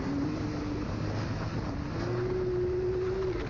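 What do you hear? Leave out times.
Can-Am Maverick X3 Turbo side-by-side's turbocharged three-cylinder engine revving up and easing off again and again under hard driving.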